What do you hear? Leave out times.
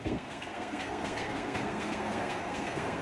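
Class 26 diesel locomotive, Sulzer six-cylinder engine, running slowly with its wheels clicking over rail joints.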